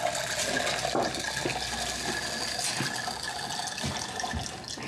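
Pink maize kernels poured from a small ceramic cup into a clay pot of boiling water, falling in as many small clicks and splashes, with a sharp clink about a second in.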